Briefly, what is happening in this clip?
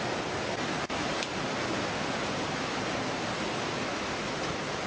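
Steady, even din of a fish-processing line's machinery and running water.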